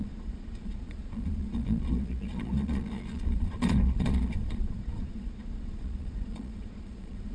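Low steady hum on a fishing boat, with scattered small clicks and knocks of gear and one sharp knock about three and a half seconds in.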